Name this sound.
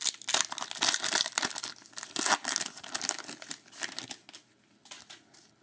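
card pack wrapper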